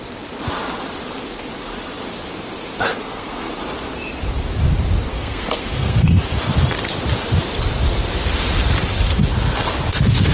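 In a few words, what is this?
wind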